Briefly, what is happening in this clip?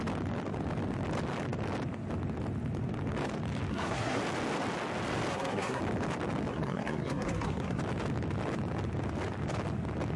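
Wind buffeting the microphone on a moving cruiser motorcycle, over the steady hum of its engine at cruising speed.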